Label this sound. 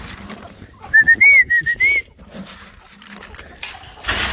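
bird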